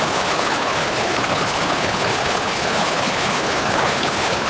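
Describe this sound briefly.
Mountain stream flowing: a steady, even rush of water.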